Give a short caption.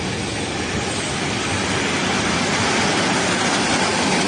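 Container freight train wagons rolling past.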